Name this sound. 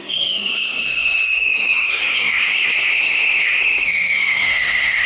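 firework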